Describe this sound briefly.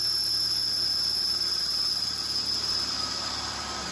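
Cordless drill boring a hole through thin sheet-steel bracket, the motor running steadily with the bit grinding in the metal.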